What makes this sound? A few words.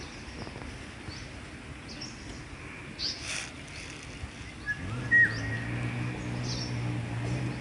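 bird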